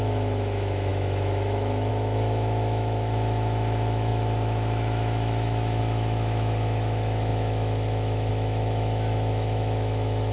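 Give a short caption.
Cold start of a Subaru Legacy 2.0GT's turbocharged flat-four through an Apexi N1 dual exhaust fitted with Apexi Active Silencer inserts. The starter cranks briefly.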